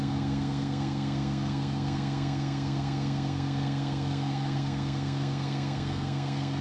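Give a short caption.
Aerobatic airplane's piston engine and propeller running steadily, heard from inside the closed cockpit, the pitch holding level throughout.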